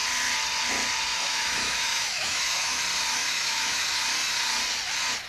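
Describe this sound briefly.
Cordless polisher whirring at a steady pitch while buffing car paint.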